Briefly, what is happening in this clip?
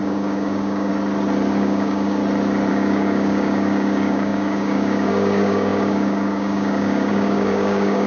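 Small electric bench polisher running with a steady hum while wire pieces are held to its polishing wheel.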